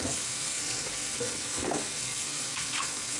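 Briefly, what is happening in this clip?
Sliced sucuk frying in butter in a pan, sizzling steadily.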